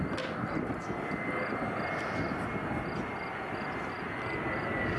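Airbus A319 jet engines on final approach: a steady, high whine over a broad rumble, growing a little louder as the plane nears. A sharp click sounds about half a second in.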